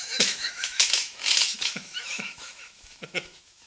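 Laughter: a run of short breathy bursts of laughing that dies away near the end.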